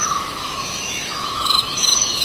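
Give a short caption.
A chorus of insects, crickets among them, calling in rapid repeated pulses at several pitches at once. A few short falling whistles from birds cut through it now and then.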